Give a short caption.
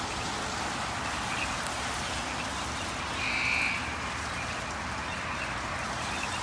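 Steady, dense chatter of a large flock of birds in a murmuration, over the low rumble of road traffic.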